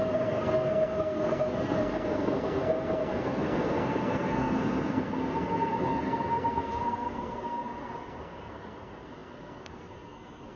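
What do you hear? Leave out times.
Electric train running through the station with a steady electric whine over the rolling noise.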